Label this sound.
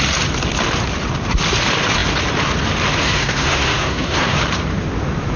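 palm leaves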